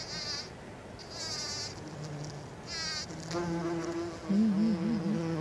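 A bumblebee buzzing close by among the flowers. From about three seconds in its hum is steady, its pitch wavering now and then. It is preceded by three short, higher-pitched buzzing bursts, and a sharp click comes near the end.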